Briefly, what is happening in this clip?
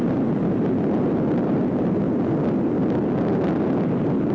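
Steady rush of wind noise buffeting the microphone of a moving camera vehicle, with vehicle and road noise underneath; it stays even throughout.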